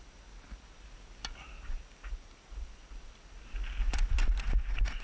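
Footsteps and knocks of a player moving about a hard tennis court, heard through a head-mounted action camera. From about three and a half seconds in they come with loud, low wind and movement buffeting on the microphone.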